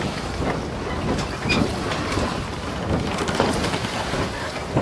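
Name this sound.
wind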